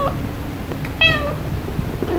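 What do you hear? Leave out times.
Kitten giving a string of short, high-pitched meows, about ten in all, each one rising and falling in pitch.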